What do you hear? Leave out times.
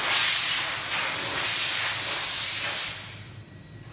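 Loud hissing in two long bursts.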